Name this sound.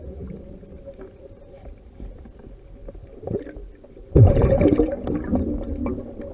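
scuba bubbles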